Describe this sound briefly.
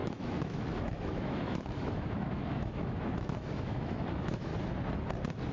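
Aerial fireworks display: shells bursting in quick succession, a dense run of sharp bangs and crackles over a continuous low rumble.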